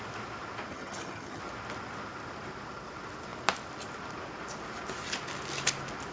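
Plastic wrapping and a record's plastic inner sleeve being handled: faint rustling and crinkling, with a sharp crackle about three and a half seconds in and the loudest snap about five and a half seconds in.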